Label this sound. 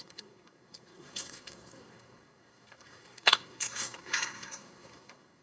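bicycle chain lock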